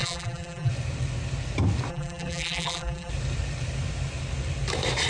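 Small plastic spice jar being handled: light clicks and a knock as its lid is twisted off, a short rustling shake about two and a half seconds in, and a few sharp clicks near the end, over a steady low hum.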